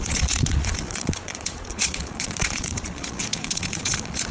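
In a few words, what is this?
foil wrapper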